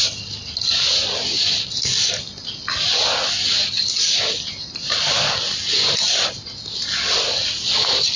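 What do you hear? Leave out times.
Hand mixing a crumbly gujiya filling of mawa and bura sugar in a bowl.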